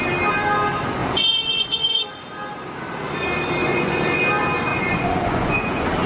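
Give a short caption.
Busy city road traffic with frequent short horn toots.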